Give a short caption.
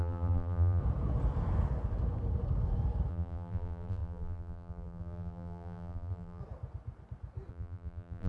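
Motorcycle engine running under way.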